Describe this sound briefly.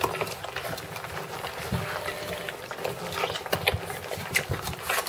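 Rhodesian Ridgeback puppies eating raw minced beef: a dense, continuous run of short smacking and chewing clicks from several pups at once.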